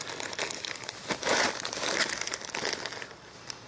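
Clear plastic Opsak odor-proof food bag crinkling and rustling as it is handled inside a fabric Ursack, a run of irregular crackles that thins out over the last second.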